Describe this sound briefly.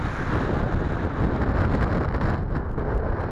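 Strong wind blowing across the microphone: a loud, steady, unbroken rumble and rush with constant gusty flutter.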